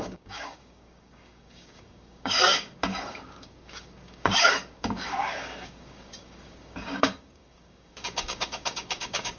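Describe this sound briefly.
Kitchen knife chopping leafy greens on a plastic cutting board: scattered knocks and scrapes.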